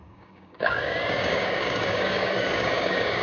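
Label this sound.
hand mixer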